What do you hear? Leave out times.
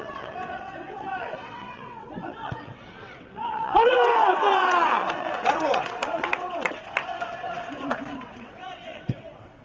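Football players and coaches shouting to each other across the pitch during play.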